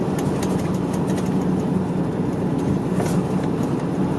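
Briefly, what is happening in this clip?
Inside a medium-size route bus under way: a steady engine drone and road noise.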